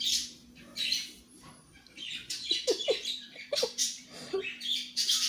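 Two kittens play-fighting on a cotton shirt, with irregular rustling and scratching of the fabric as they tumble and claw. A few short squeaky chirps come about halfway through.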